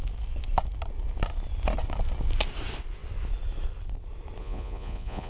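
Small flame burning in scraped waxwood tinder, with a few sharp crackles scattered through, over a steady low rumble of wind on the microphone.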